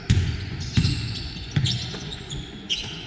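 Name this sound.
basketball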